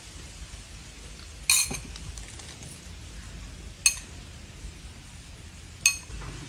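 Bright, ringing clinks, four times about two seconds apart, over a steady low rumble.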